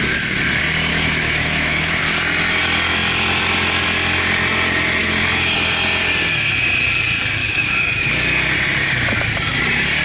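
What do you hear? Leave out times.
Quad bike (ATV) engine running under way, heard close up from a camera mounted on the bike.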